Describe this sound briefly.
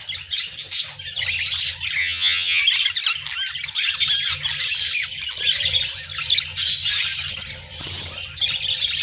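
A flock of budgerigars chattering and chirping without pause, many birds calling over each other at once.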